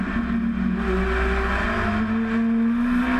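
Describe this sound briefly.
Dwarf race car's motorcycle engine at racing speed, heard from inside the cockpit: its pitch climbs under acceleration and drops on each lift or shift, several times over, with wind and road noise throughout.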